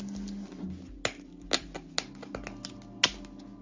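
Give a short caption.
Clicks and clatter of plastic toiletry bottles and clear plastic organizer bins being picked up and set down in a drawer, over a steady low hum.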